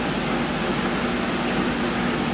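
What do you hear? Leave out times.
Tritech airless paint sprayer in use: a steady hiss of coating atomizing from the gun's spray tip over a steady low hum, going on without a break.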